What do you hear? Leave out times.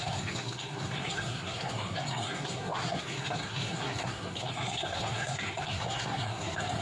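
Tap water running into a kitchen sink while dishes are washed by hand, with occasional knocks and clatter of dishes against the sink.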